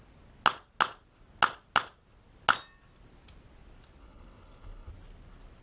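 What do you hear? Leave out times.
Semi-automatic pistol fired in quick pairs and short strings at close targets, several strings in turn with pauses between them.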